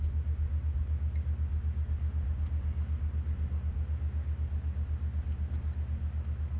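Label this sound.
machine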